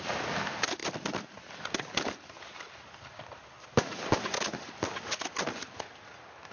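Aerial fireworks shells going off at the launch site: a run of sharp bangs, some coming in quick clusters, with short lulls between them and a renewed volley near the end.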